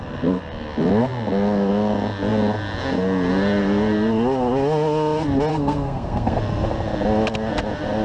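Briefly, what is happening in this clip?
KTM 125 EXC two-stroke dirt bike engine, heard from the rider's helmet, revving hard and dropping back over and over as the rider works the throttle and shifts along a twisting trail.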